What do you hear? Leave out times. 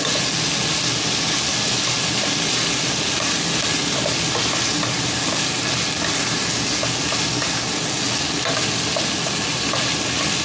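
Potato, carrot and pea chunks sizzling in a large nonstick pot while a spatula stirs them.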